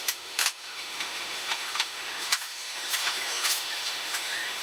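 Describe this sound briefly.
A hand ratchet with a hex socket clicking in quick runs of small metallic clicks while bolts holding a motorcycle fuel tank are worked loose.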